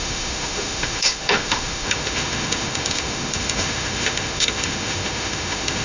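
Allen key clicking against the screws in the 3D printer's frame as they are turned loose by hand: scattered sharp metallic ticks, the loudest about a second in.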